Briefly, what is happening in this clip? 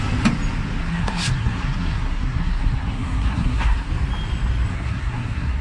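Steady rumble of passing street traffic, with sharp knocks now and then from a cleaver chopping pig's head meat.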